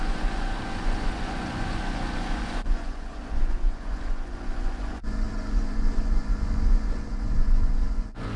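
A boat's gasoline motor running steadily under way, with wind rumbling on the microphone and water washing past. The sound jumps abruptly three times.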